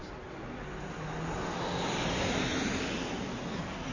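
A road vehicle passing close by: tyre and engine noise swelling to a peak midway and fading away again.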